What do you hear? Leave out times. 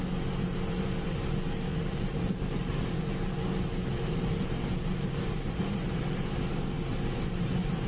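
A TRM M6 sugarcane harvester's 200 hp engine and machinery running steadily under load while cutting cane, heard from the operator's cab.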